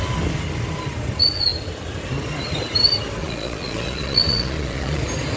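Motorcycle engine running under way, a low wavering rumble with wind and road noise. Short high chirps come about every one and a half seconds.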